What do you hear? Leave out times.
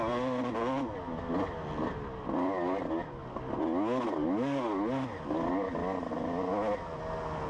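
Honda CR250 two-stroke motocross engine under hard riding: the pitch climbs and falls again and again as the throttle is opened and shut through the gears.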